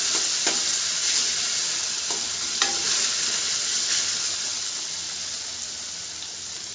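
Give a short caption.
Green chilli, garlic and coriander paste with mustard seeds and curry leaves sizzling in hot oil in a steel kadhai.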